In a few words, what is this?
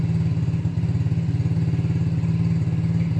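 ATV engine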